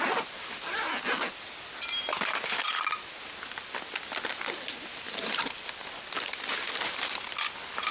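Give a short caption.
A nylon backpack being handled, opened and rummaged through: fabric rustling and small clicks of buckles and gear.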